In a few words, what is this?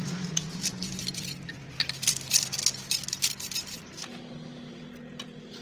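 piston rings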